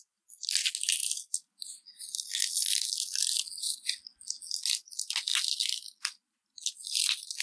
celery crunching
me bending and snapping some celery shoots at my desk. slightly edited to remove background noise
foley, crackle, snap, bone, rip, celery, tear, crack, break, crunch